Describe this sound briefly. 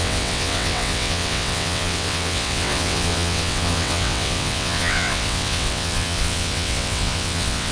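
Water-curtain fountain: thin streams of water falling from an overhead pipe into a shallow pool, a steady rain-like patter.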